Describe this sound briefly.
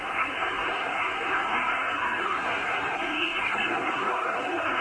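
Icom IC-R71E shortwave receiver's speaker audio as it is tuned up through the 20-metre amateur band: a steady hiss of band noise, with brief gliding whistles and garbled snatches of signals as stations are tuned past. Band conditions are poor, so it is mostly noise.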